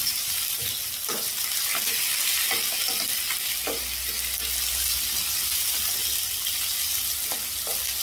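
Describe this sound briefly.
Whole small cuttlefish sizzling in hot oil in a metal wok, just added to sautéed shallots, garlic, lemongrass, galangal and chili, while a spatula stirs them with repeated scrapes and knocks against the pan.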